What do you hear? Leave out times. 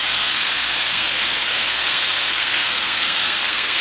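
Stovetop sizzle: food frying on a hot stove, a steady, even hiss.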